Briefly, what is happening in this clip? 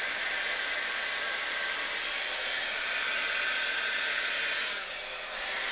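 Handheld hair dryer running steadily, blowing air onto wet acrylic pour paint.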